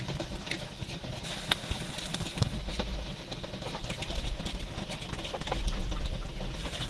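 Pieces of raw chicken dropped by hand into a stainless-steel pot of hot water: faint scattered plops, small splashes and light ticks.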